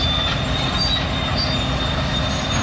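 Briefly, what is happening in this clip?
Steady vehicle noise: an engine running with road and wind rumble.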